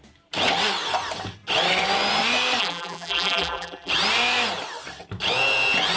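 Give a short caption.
Immersion blender running in a plastic jug of chocolate and a little hot milk, starting the emulsion of a ganache.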